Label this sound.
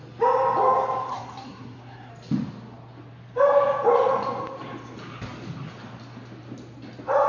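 dog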